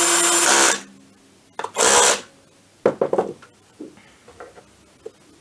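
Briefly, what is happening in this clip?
Cordless drill-driver running in short bursts while tightening fasteners on a scooter engine.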